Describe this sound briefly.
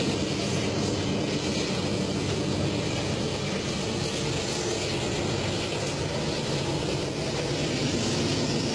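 Several diesel freight locomotives at the head of a long container train running together, a loud steady engine drone with heavy noise that barely changes.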